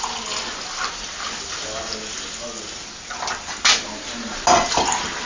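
Coffee poured from a carafe into a ceramic mug, then a few sharp clinks against the mugs, the loudest about four and a half seconds in.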